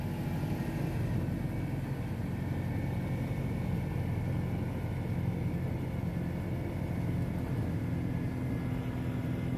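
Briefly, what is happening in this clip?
Steady drone of a vehicle's engine and tyres at road speed, heard from the moving vehicle itself.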